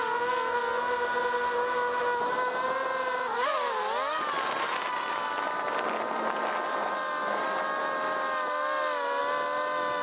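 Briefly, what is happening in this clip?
Quadcopter drone's electric motors and propellers whining steadily, heard from right under the rotors.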